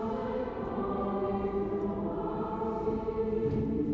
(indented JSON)
{
  "title": "Kostel svatého Ignáce Velikonoční mše - Easter Mass, people leaving the church",
  "date": "2013-03-28 19:19:00",
  "description": "The end of a worship in the church of Saint Ignatius at the Charles Square. Last evening before Easter during the Mass the bells sounds and after they get silent -\"fly to Rome\". The sound of bells until the Great Friday vigilia is replaced by clappers and rattles. During the Mass celebrated by the Jesuits, whom the church belongs was rattling discreetly suggested by two boys rhythmically klicking during the procession to the altar.",
  "latitude": "50.08",
  "longitude": "14.42",
  "altitude": "217",
  "timezone": "Europe/Prague"
}